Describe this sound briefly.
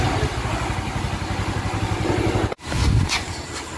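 Small motorcycle engine running steadily at low revs, a low even pulsing rumble.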